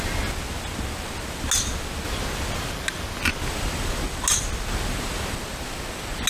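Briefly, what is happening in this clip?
Golf drivers striking balls off the tee: about eight sharp clicks with a brief ringing.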